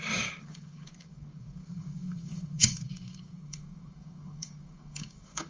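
Hands handling a disposable lighter and fishing line: a short scratchy rush near the start, a sharp click about two and a half seconds in, and several faint ticks, over a steady low hum.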